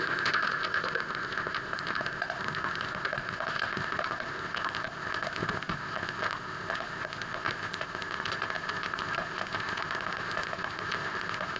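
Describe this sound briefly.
Heavy typhoon rain pelting the water surface in a dense, steady patter of drops.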